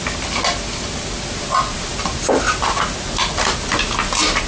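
A handful of faint, irregularly spaced small clicks and ticks from a Gevabox box camera's film insert and a roll of 120 film being handled as the film is threaded onto the spool.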